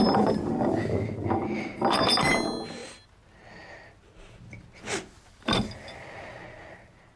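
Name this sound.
metal disc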